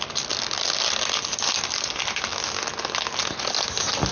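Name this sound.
cellophane wrap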